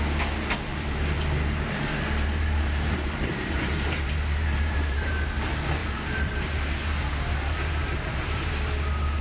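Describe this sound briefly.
Taksaka express passenger coaches rolling past at close range as the train pulls out, wheels clattering over the rail joints with many irregular clicks.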